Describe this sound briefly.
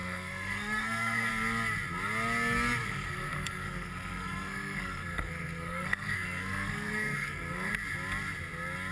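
Two-stroke Polaris RMK snowmobile engine running under constantly changing throttle: its pitch rises and falls again and again.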